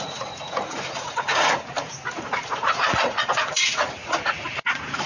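A flock of white hens clucking in wire layer cages, with scattered short calls and sharp clicks.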